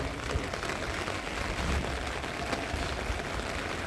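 Steady rain falling on a wet paved street, an even hiss.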